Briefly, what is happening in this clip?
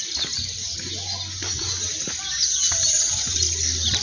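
A colony of weaver birds chattering with many quick chirps, over a steady high insect trill.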